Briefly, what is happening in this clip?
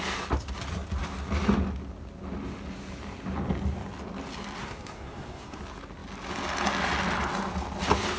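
Foam-soaked blue sponges squeezed and kneaded by plastic-gloved hands in a basin of thick liquid-soap foam: wet squishing of sponge and foam that swells and fades several times with the squeezes.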